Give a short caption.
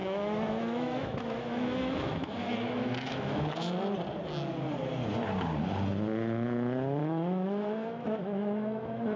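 Rally car engines revving hard through the gears: the engine note climbs in pitch and drops back with each upshift, again and again.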